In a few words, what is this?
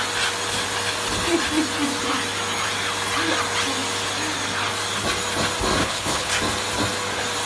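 vacuum cleaner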